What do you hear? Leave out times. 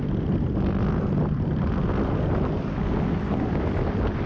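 Wind noise buffeting the microphone over the steady drone of a Yamaha WR250X's single-cylinder engine cruising at road speed.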